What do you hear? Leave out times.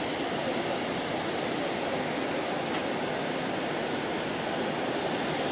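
Avro RJ100 jet's four Honeywell LF507 turbofans running at taxi power: a steady jet rush with a thin, high, steady whine over it.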